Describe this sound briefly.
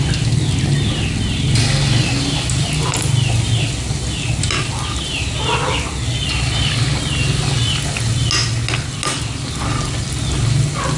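Spoonfuls of banana yeast dough deep-frying in hot oil in a wok, sizzling and crackling steadily. A few sharp clicks.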